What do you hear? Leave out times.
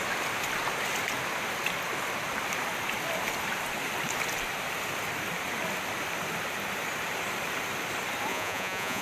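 A shallow, rocky river flowing over stones: a steady rush of water, with a few sharp clicks here and there.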